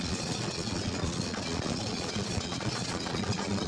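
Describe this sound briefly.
The Giant Dipper's wooden roller coaster train rumbles along its track in a steady running noise.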